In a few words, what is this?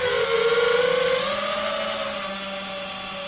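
drone motors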